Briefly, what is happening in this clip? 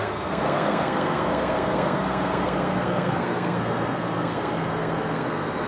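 Fendt 824 tractor's diesel engine running as it pulls a loaded Krampe three-axle tipping trailer, with a steady high whine over the engine note.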